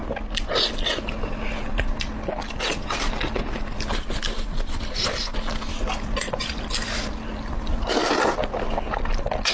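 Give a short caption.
Close-miked eating sounds: wet chewing and mouth clicks.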